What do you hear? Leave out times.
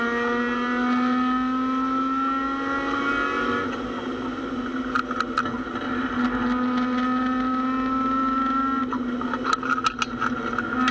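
Mazda MX-6 race car's engine running hard, heard from inside its stripped cabin.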